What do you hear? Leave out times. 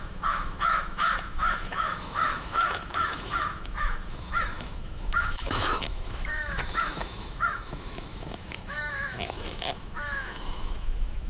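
Birds calling repeatedly.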